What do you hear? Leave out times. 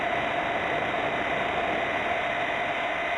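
Hurricane 550 RC helicopter's motor, drivetrain and rotors heard from a camera mounted on the airframe: a steady mechanical whine over a rushing hiss, holding constant in flight.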